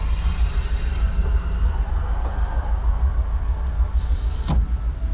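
Volkswagen Kombi van driving at town speed, a steady low engine and road rumble, with one sharp click about four and a half seconds in.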